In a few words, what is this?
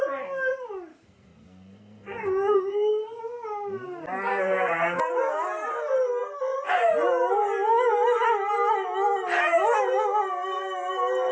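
dog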